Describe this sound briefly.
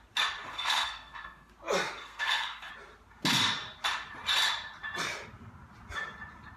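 Loaded 135-lb barbell clanking during squat cleans: a run of sharp metallic clanks and rattles as the iron plates and collars jolt on the steel bar.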